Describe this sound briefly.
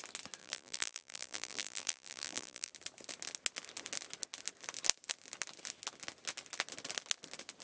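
Wood campfire crackling, with many sharp, irregular pops.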